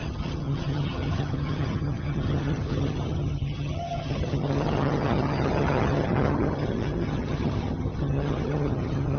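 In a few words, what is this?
motorcycle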